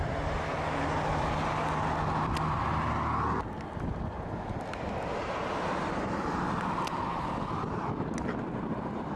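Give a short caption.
Road-vehicle noise.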